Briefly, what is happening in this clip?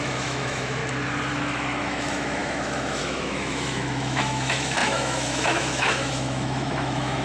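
Diesel engine of a Sany SY55C mini excavator running at a steady hum.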